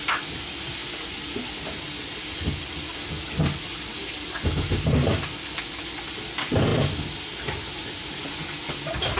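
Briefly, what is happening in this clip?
Kitchen tap running into a steel sink with a steady rush while things are washed under it.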